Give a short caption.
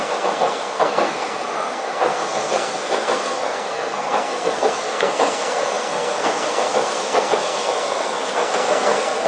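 Running noise heard inside a KiHa 40 diesel railcar: a steady rush of wheels on rail, with faint clicks over the rail joints.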